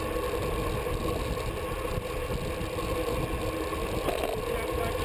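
Wind rushing over a handlebar-mounted GoPro on a road bike at speed, with a steady rumble of road noise from the tyres on asphalt.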